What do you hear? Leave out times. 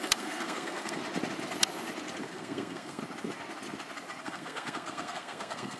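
Miniature ride-on steam train and its passenger cars rolling past on a narrow-gauge track, the steady rumble of wheels on rail fading as the train moves away.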